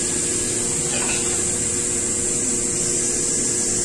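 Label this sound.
hiss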